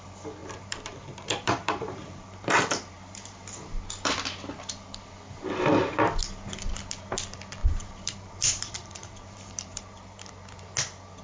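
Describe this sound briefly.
Plastic K'nex rods and connectors clicking and snapping together as pieces are handled and fitted, in irregular clicks and short rattles.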